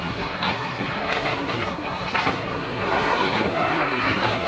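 Freight train wagons rolling past close by: steel wheels running on the rails with a steady rumble and scattered clicks and knocks as the wheels cross the rail joints.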